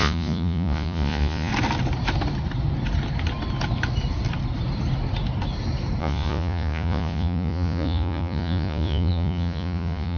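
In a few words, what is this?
outdoor ambience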